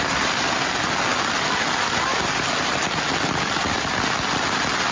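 Heavy rain pouring down in a steady, dense hiss.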